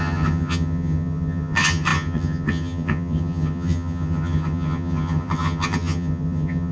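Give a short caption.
A few sharp metallic clicks and taps as a screwdriver works on a brass mortise lock case, over a steady low hum.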